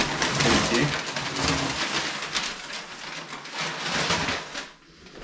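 Packing paper rustling and crinkling as it is handled and pulled out of a box, dense at first and thinning out near the end.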